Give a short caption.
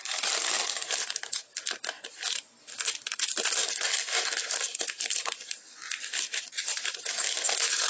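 Clear plastic packaging crinkling and tearing as it is unwrapped from a roll of decorative tape and a bag of die-cut stickers.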